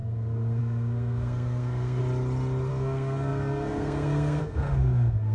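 Car engine running while driving, heard from inside the car. Its note climbs slowly, dips briefly about five seconds in, then settles steady.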